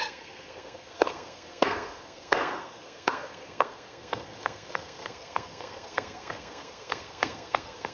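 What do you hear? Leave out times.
Chef's knife chopping a green bell pepper on a plastic cutting board.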